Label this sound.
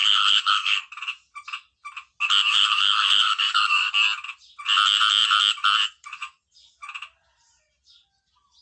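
frog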